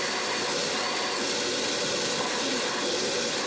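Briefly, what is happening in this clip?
Shop vacuum running steadily with its nozzle at the bit, while a cordless drill with a taper bit slowly cuts a half-inch hole through a metal UTV clutch cover. A high, thin whine steps up and down a little now and then.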